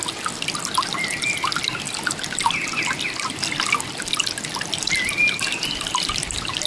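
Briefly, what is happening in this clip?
Shallow stream trickling faintly over stones, with small birds chirping now and then.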